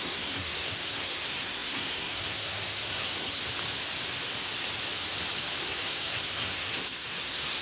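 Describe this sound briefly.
Steady rain on a moving car, heard as an even hiss with a few faint taps.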